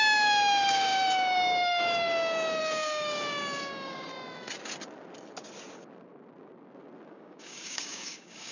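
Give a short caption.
A fire truck siren holds its tone.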